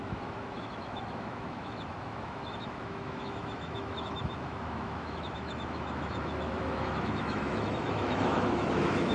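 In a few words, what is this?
engine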